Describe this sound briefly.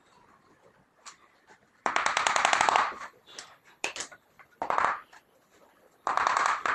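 Hand work on a small plywood box: wooden edging strips knocked and pressed against its rim in scattered sharp clicks and taps.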